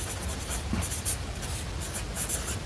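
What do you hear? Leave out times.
Sharpie felt-tip marker writing on paper: faint, irregular scratchy strokes as words are written out.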